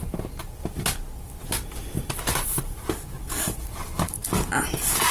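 CD cases being handled: scattered plastic clicks, taps and rustling, busiest near the end.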